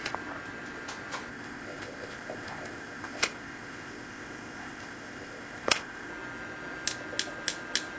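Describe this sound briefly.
Light metallic clicks and taps of a metal spoon against an aluminium tray as green powder is spooned over a candy apple. The clicks come singly and irregularly.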